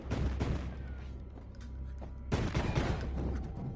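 Rapid pistol gunfire in three bursts of shots, just after the start, about two and a half seconds in, and again at the end, each shot trailing off in an echo, over a low steady rumble.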